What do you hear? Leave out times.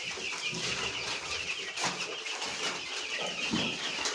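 A room full of young chicks peeping without a break, many high chirps overlapping, with a few soft knocks here and there.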